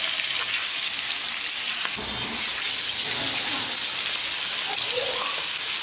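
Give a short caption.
Pangasius fish steaks frying in hot mustard oil in a karahi, giving a steady loud sizzle. A metal spatula clicks and scrapes against the pan now and then as the pieces are turned and lifted out.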